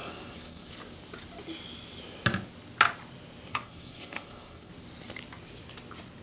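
Light clicks and knocks of a hard plastic toy shell and small parts against a stainless steel bowl and tabletop, the two loudest about two and a half and three seconds in, with fainter handling clicks after.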